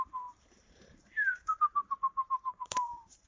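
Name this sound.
whistle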